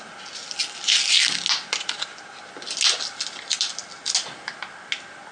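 Tape and insulation wrap on a lithium iron phosphate battery pack's cells crinkling and rustling as they are handled and pulled at, in short scattered bursts with a few small clicks.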